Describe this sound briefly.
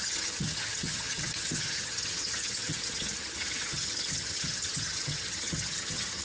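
Onions frying in oil in a nonstick wok, a steady sizzle, with the irregular knocks and scrapes of a spatula stirring them against the pan.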